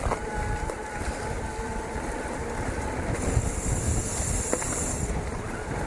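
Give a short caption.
Electric mountain bike ridden over a gravel track: tyres rumbling and rattling on the stones, wind on the microphone, and a steady whine from the bike's motor.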